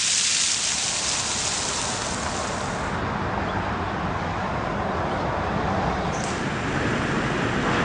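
Steady outdoor street ambience: an even low rumble like distant traffic, with a bright hiss that stops about three seconds in.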